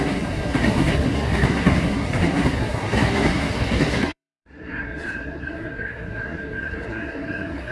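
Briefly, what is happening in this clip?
Hopper wagons of a freight train rolling past with heavy wheel rumble and clatter.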